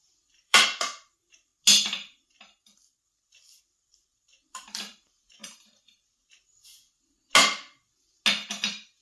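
Sharp clinks of ceramic dishes, about seven, spaced a second or more apart: small porcelain spice bowls knocked against a china mixing bowl and set back down on a ceramic tray as dried spices are tipped in.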